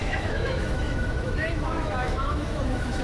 Cramped elevator
Escalators en de elevator (030) at the shops in the Pathé Spuiplein building. Elevators are interesting places where people are involuntary cramped together. Very unnatural.
Recorded as part of The Hague Sound City for State-X/Newforms 2010.
The Hague, The Netherlands